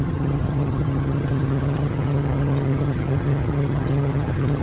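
Steady low rumble with a constant hum, heard from inside a stopped car's cabin beside a passing iron ore train.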